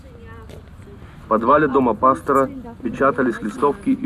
Berlin, Zions church, info terminal - berlin, zions church, info terminal
at the walkway to the church.the sound of an info terminal with several international languages describing the political history of the church.
At the end overwhelmed by the sound of a passing by tram.
soundmap d - social ambiences and topographic field recordings
6 February, ~16:00